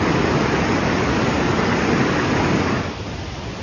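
River water rushing over rapids, a steady even noise that drops to a quieter level about three seconds in.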